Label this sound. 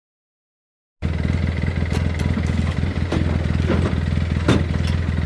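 vehicle engine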